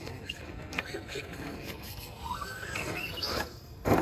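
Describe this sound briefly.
Electric RC car's motor and drivetrain whining, rising steeply in pitch as it accelerates hard.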